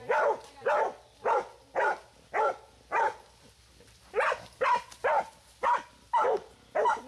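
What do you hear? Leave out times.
Young hog dogs baying a wild hog.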